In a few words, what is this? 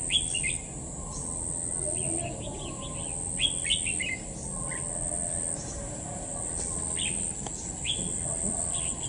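bulbul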